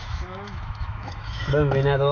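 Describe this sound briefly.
Wet cement being scraped and smoothed by hand along the base of a cinder-block wall.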